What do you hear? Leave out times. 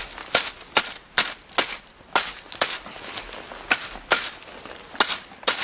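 A wooden thatcher's leggett beating the butt ends of reed thatch into place.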